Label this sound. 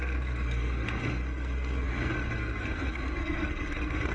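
go-kart engine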